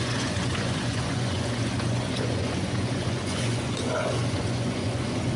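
Pasta sizzling in a nonstick frying pan over a steady low hum, with a few light clicks and scrapes as a utensil stirs it.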